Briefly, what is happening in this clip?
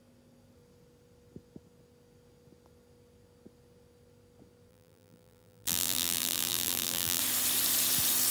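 A quiet stretch with a faint hum and a few light clicks and taps.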